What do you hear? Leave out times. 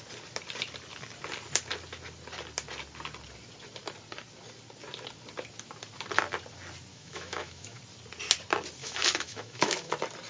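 Hollow plastic Easter eggs clicking and clacking as they are handled, pressed together and set down on a table: irregular light clicks and rustles.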